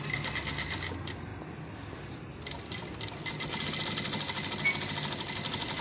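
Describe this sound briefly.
Juki industrial sewing machine stitching through cloth.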